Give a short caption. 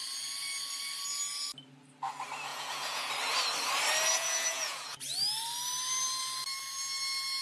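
Handheld trim router running at high speed as its bit cuts recesses into a wooden board. It makes a continuous high whine whose pitch sags and recovers as the bit bites into the wood.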